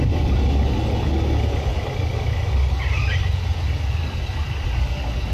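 Thunderstorm outdoors: a steady low rumble with a faint hiss above it, and a short high chirp about halfway through.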